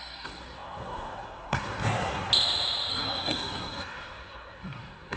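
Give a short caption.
Basketball bouncing and thudding on a hardwood court in a large empty gym, each hit echoing. The hits are irregular.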